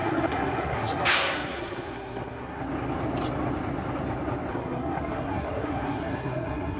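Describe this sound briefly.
Narrow-gauge diesel locomotive running steadily close by.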